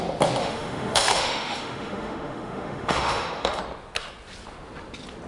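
Irregular knocks and clunks with a short rushing burst about half a second in, then sharp metallic clicks a few seconds later, over a low steady hum: an insulated cold-room door and its metal latch being handled.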